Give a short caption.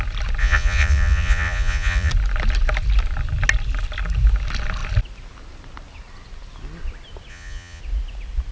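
Kayak paddling: paddle blades dipping and splashing in calm lake water, with scattered sharp ticks.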